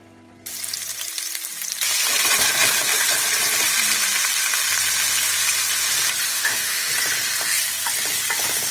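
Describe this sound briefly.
Raw risotto rice and squash chunks frying in hot olive oil in a stainless steel pot.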